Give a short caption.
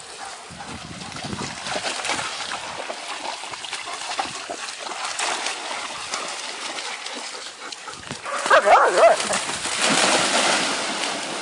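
Dogs barking and yipping around a pond, with water splashing as they swim and run through the shallows.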